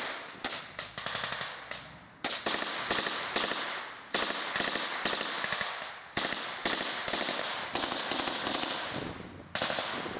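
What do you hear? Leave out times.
Small-arms fire from several rifles and a light machine gun: rapid overlapping shots and bursts.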